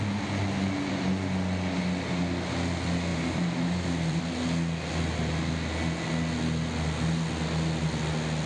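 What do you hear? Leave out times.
Pulling truck's turbo diesel engine running flat out under full load as it drags a weight-transfer sled.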